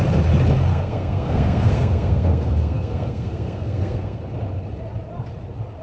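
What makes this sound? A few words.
vehicle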